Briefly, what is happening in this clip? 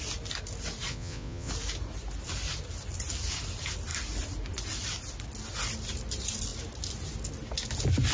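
Hands separating and fluffing twisted natural hair close to the microphone: soft, irregular rustling and crackling of the strands.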